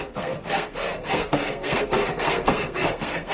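Hand hacksaw cutting through an antler clamped in a vise, in quick, even back-and-forth strokes that start right away and keep going.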